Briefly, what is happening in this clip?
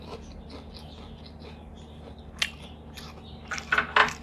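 Close-up eating sounds: a person chewing and crunching fried potato chips, with irregular crisp crunches and softer mouth noises, over a steady low hum.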